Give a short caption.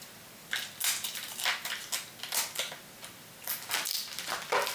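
Plastic shrink wrap being cut and pulled off a new skateboard deck.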